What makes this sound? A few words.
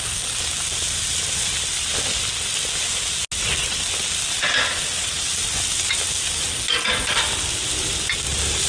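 sizzling food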